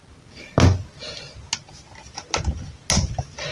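Scattered metal clicks and taps as an Allen key is fitted into and turns 5 mm cap-head screws on a cast gearbox cover, with one heavier knock about half a second in.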